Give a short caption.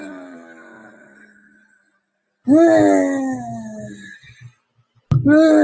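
A woman's voice drawn out into long, wavering wailing cries, three in a row, with short silences between them.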